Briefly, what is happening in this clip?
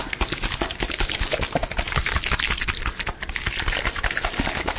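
A container of liquid being shaken and tapped, the liquid sloshing under quick, dense tapping.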